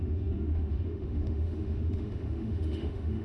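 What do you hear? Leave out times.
Wind buffeting an action camera's microphone on a moving bicycle: a loud, steady low rumble.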